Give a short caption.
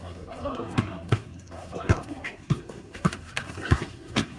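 Several voices talking in the background, untranscribed.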